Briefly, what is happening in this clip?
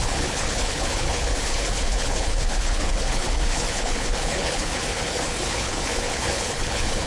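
Steady rain in a thunderstorm.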